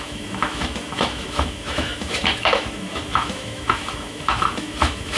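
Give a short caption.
Irregular plastic clicks and light knocks as the blade lid is fitted and twisted onto a Ninja single-serve blender cup filled with sugar cane chunks, ginger and water.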